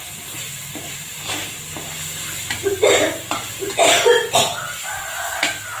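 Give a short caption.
Spatula scraping and tapping against a wok while spice paste sizzles in hot oil. The stirring ticks and knocks repeatedly over a steady frying hiss.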